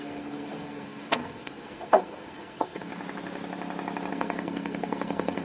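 A vehicle engine running with a fast, even pulsing that slowly grows louder through the second half. Before it come a steady hum and a few sharp clicks.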